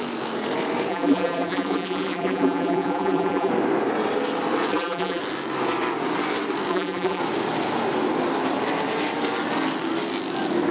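A pack of late model stock cars' V8 engines running at racing speed around a short oval: a loud, steady engine drone whose pitch wavers as the cars come past.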